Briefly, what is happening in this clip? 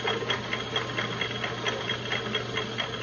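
Logan 922 lathe driving a Woodruff keyseat cutter as it plunges into a shaft to take the keyseat about 70 thousandths deeper: a steady motor hum with rapid, even ticking from the cut.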